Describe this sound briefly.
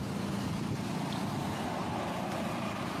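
Steady low rumble of a motor running at a distance.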